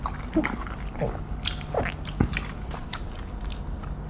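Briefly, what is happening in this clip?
People chewing mouthfuls of rice mixed with soy-marinated raw crab, roe and seaweed.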